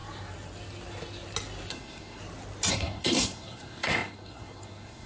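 Steel kitchen utensils clattering: a steel slotted spoon knocking against a steel kadai and plate. Two light clinks, then a quick run of loud clanks past the middle, and one sharp clank about a second later.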